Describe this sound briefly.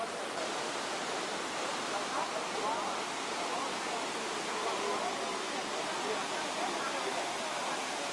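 Waterfall pouring into a rock pool: a steady, loud rush of falling water that holds the same level throughout.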